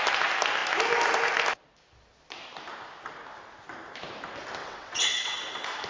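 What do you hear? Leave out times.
Table tennis ball clicking sharply off bats and table during rallies in a large hall.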